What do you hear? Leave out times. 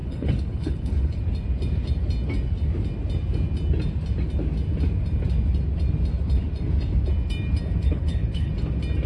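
Freight train of tank cars rolling past: a steady low rumble of wheels on rail, with thin high-pitched tones that come and go.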